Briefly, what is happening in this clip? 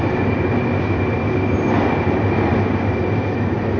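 Moscow metro Moskva-2020 train running, heard from inside the car.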